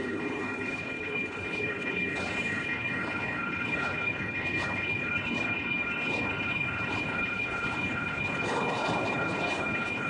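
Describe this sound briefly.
Double-stack container freight cars rolling past with their brake shoes squealing on the wheels: a steady, many-toned high squeal over the rumble of the wheels, from the train braking to a stop.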